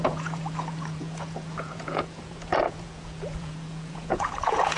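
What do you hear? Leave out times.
Knocks and clatter of fishing gear against a plastic kayak while a bass is fought and landed with a net.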